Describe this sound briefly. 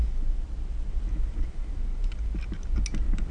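Scattered sharp clicks and clinks of metal climbing hardware, carabiners and quickdraws, as a climber moves up a rock face.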